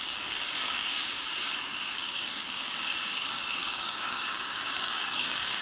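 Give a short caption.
Handheld gas torch hissing steadily as its flame singes the remaining down and pinfeathers off a freshly plucked drake.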